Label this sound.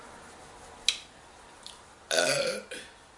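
burp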